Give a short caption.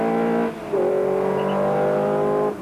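Classic car's engine pulling hard at high revs, its pitch climbing steadily.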